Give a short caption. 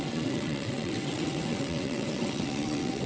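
Passenger coaches of the Mutiara Selatan train rolling past, a steady rumble of wheels on rail.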